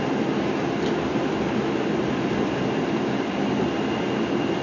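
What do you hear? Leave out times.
Steady cabin noise inside a Boeing 747-8i as it taxis, with its GEnx-2B engines running near idle. It is an even hum and rumble with no spool-up.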